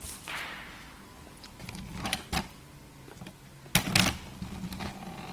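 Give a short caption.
A few scattered knocks and clicks.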